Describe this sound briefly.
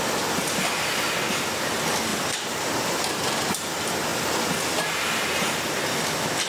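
Ice cream stick-bar production line running: a steady hiss of machinery with frequent, irregular sharp clacks.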